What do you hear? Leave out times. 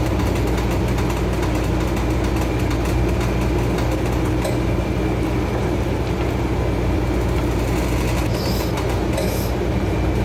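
Pot of water boiling hard on an electric hot plate: a steady bubbling over a constant low hum.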